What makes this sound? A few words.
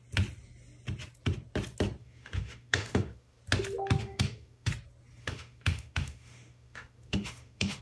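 ink pad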